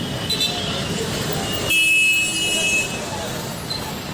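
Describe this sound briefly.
Busy street traffic running steadily, with vehicle horns honking several times.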